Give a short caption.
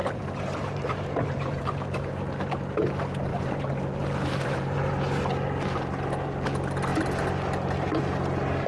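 Water slapping and splashing against a small boat's hull in a light chop, with wind on the microphone.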